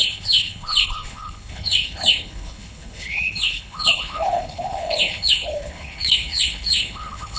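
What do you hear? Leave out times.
Small birds chirping in quick runs of short, high notes throughout.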